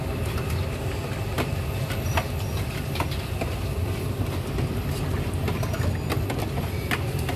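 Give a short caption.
Busy street-market background: a steady low rumble with frequent sharp clicks and clatter.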